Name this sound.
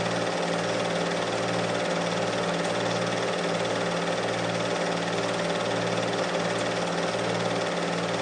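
motor hum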